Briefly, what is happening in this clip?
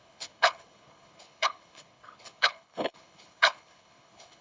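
Quartz twin-bell alarm clock ticking.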